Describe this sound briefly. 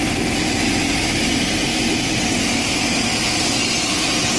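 Great Sanjay wide belt sanding machine running.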